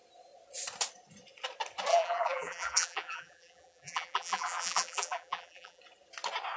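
Domestic hen clucking and squawking in four short bouts while she contends with a dog over its food bowl.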